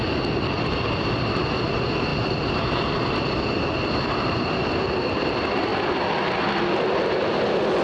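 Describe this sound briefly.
Jet noise from F-22 Raptor fighters' Pratt & Whitney F119 turbofan engines.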